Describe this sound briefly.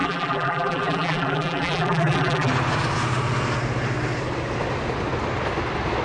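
EMD WDP4-series diesel locomotive passing at speed with a passenger train.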